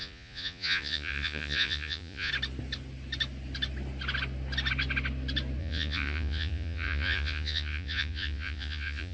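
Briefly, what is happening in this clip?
Small birds chirping rapidly and without pause, over a steady low hum: parent birds calling in alarm as a snake raids their nest.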